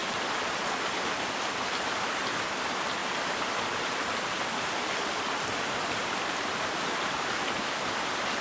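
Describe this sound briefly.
Creek water rushing steadily over rocks in a shallow riffle.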